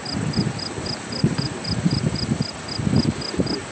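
Insects singing in a continuous chorus: a steady high-pitched trill with a second, lower chirp repeating about four times a second. A single soft knock comes about one and a half seconds in.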